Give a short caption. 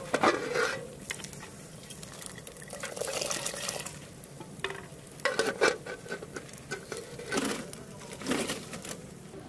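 Metal cooking pots and a ladle clinking and scraping.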